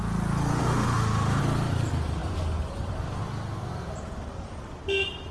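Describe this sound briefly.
Road traffic.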